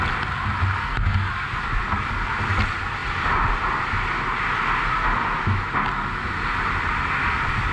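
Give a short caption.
Steady hiss of a fire hose water jet spraying into a smoky burning building, over low rumbling.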